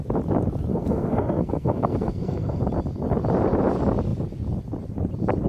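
Wind buffeting the microphone on a very windy day: an uneven low rumble that gusts up and down.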